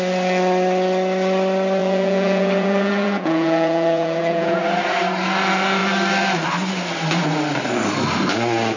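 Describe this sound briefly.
Peugeot 208 T16 rally car's turbocharged 1.6-litre four-cylinder engine driven hard on a stage.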